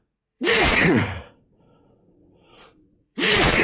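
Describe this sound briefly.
A man's sneezing fit brought on by chhinkni, a sneeze-inducing herbal snuff.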